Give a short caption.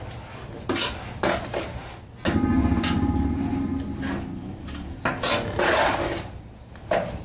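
Steel trowel scraping and clacking against a plastic bucket and the tile floor while scooping and spreading mortar: an irregular run of sharp knocks and longer scrapes.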